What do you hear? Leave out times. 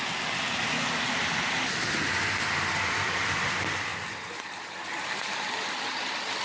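HO-scale model diesel locomotives and cars running on the layout's track: a steady whirring hiss of motors and wheels on rail, with a few clicks.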